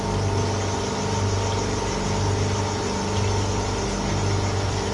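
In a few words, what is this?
machine hum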